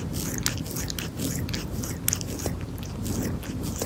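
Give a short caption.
A cat licking its paw to wash its face.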